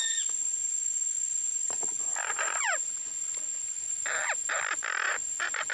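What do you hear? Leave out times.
Parakeets calling.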